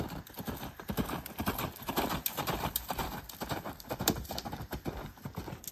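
Horse's hooves striking a gravel-sand arena at the canter: a steady run of muffled, crunching hoofbeats.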